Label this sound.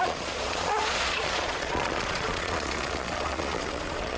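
dog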